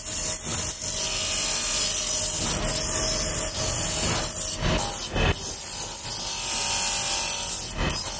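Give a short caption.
Bench grinder's abrasive disc grinding steel fork tines held in a jig, a steady hissing grind with a faint motor hum under it. It swells louder in stretches as the fork is pressed harder.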